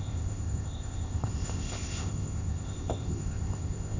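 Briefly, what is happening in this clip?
Crickets trilling steadily: one continuous high trill with softer intermittent chirps, over a constant low rumble.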